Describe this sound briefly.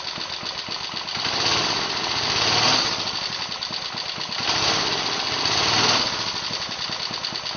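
3 hp Briggs & Stratton single-cylinder engine on a go-kart, idling steadily.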